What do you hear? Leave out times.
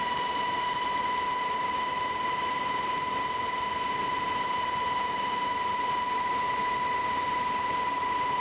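U.S. Army UH-60 Black Hawk helicopter in flight, heard from inside the cabin: loud, steady engine and rotor noise with a constant high whine and its overtones.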